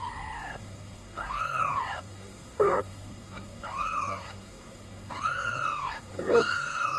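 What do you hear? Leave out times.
Two-week-old kitten mewing over and over in high-pitched calls that each rise and fall.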